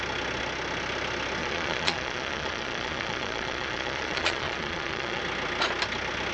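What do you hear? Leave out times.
TYM compact tractor's diesel engine idling steadily, with a few light clicks now and then.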